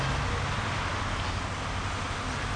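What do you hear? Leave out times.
Road traffic going past.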